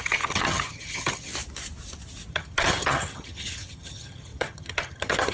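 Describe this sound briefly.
Blocks of pressed white powder crunching and crumbling: irregular gritty crunches one after another, with sharp cracks now and then as pieces snap.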